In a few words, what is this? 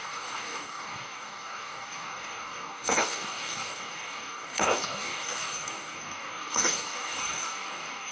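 hammer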